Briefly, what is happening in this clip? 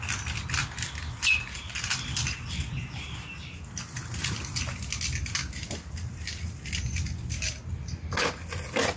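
Metal clinks and knocks of truck axle gears and bearings being handled and set down on a steel plate.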